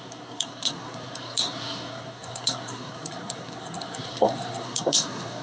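Pencil on paper while writing and sketching: faint scattered clicks and light taps, about eight of them, over a steady low hum.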